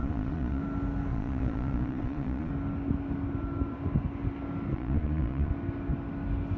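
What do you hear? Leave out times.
Boat engine running steadily, a constant droning hum over a low rumble.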